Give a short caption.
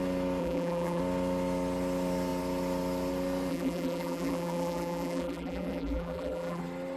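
Aerial work platform truck's engine running steadily at a raised, even speed to drive the boom hydraulics.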